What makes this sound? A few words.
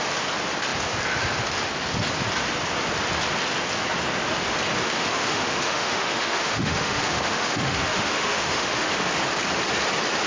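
hailstorm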